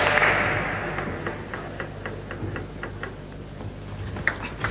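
Applause dying away, then a run of light, evenly spaced table tennis ball clicks, about four a second, against table and bat. A louder knock comes near the end.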